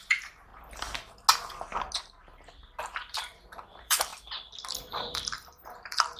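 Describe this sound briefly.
Close-up eating sounds of two people eating rice and curry with their fingers: wet chewing, lip smacks and sucking, with the squish of fingers mixing rice and curry. They come as many short, irregular clicks and smacks.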